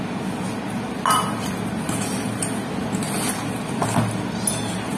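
Stainless steel mixing bowl clinking as a hand mixes cauliflower with flour and spices inside it. There is a sharp clink about a second in, and fainter knocks about four seconds in.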